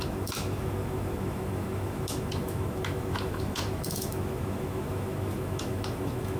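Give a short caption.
Irregular sharp clicks and clinks of hand tools, a ratchet and torque wrench, working on the bolts of a 4L60E transmission valve body. Underneath runs a steady low hum.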